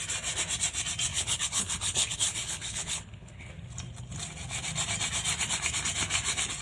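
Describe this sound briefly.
Stiff plastic scrub brush scrubbing a mud crab's shell in a basin of water: quick, regular back-and-forth strokes.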